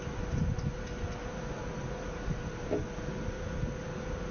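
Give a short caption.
Steady machine hum with a constant tone, over scattered metallic clicks and knocks from hands adjusting and tightening parts on the aluminium fixture of a screen printing machine.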